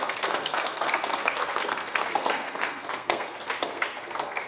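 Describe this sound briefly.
A roomful of people applauding.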